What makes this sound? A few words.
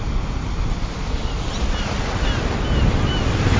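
ocean surf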